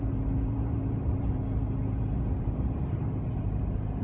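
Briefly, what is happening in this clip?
Car interior road noise while driving: a steady low rumble of tyres and engine with a constant hum.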